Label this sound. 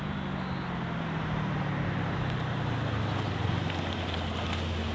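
car engine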